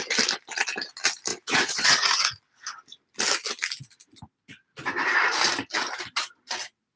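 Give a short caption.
Plastic LEGO pieces and parts bags rustling and clicking as they are handled and sorted on a desk. The sound comes in crackly bursts with short pauses.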